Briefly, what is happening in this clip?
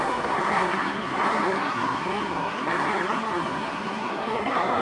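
Truck engines running in a tunnel.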